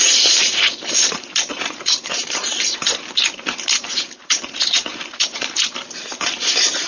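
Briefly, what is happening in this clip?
Close-miked crunching and chewing of crispy rice-battered fried chicken, a rapid irregular run of crackles and crunches.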